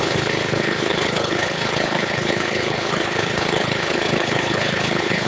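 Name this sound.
electric arc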